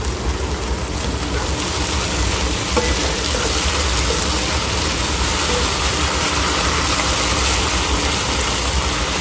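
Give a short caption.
Diced eggplant, onion and peppers frying in an electric skillet: a steady sizzle.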